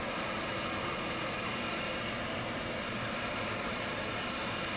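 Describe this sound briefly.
Diesel locomotive engine running steadily as the single CSX unit moves slowly with tank cars in tow.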